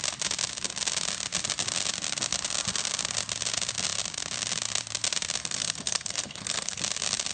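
Fountain firework spraying sparks, with a steady hiss and rapid, dense crackling throughout.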